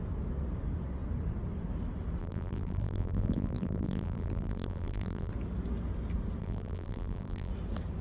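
A calico cat crunching dry kibble, with small crisp crunches mostly in the second half, over a steady low rumble.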